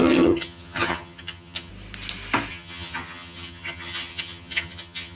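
A loud thump right at the start, then scattered light clicks and knocks of groceries and jars being handled and moved about on kitchen pantry shelves.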